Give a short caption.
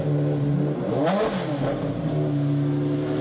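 Ferrari V12 track-only supercar engine idling loudly and being blipped hard on the throttle.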